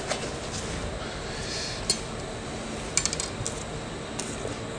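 A few faint clicks and clinks of a knife and kitchen utensils being handled on a counter, over a steady low room hum.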